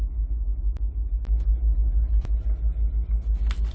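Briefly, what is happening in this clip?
Steady low rumble of the ferry's engines heard in the cabin.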